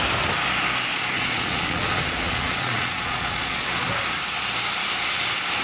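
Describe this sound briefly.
Steam locomotive hissing steadily with escaping steam.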